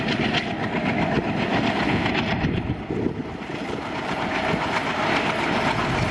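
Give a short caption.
Alco diesel locomotives running past with a train, engines and wheels on the rails loud and continuous.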